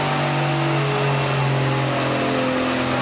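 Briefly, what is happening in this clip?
Case 1070 tractor's six-cylinder diesel engine working hard under load as it pulls a weight-transfer sled. Its pitch shifts up and down several times.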